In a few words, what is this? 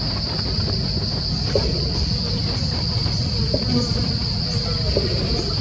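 insects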